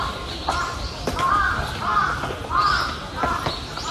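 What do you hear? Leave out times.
Birds calling.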